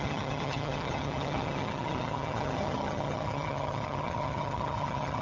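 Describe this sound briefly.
Scania R truck's diesel engine idling steadily.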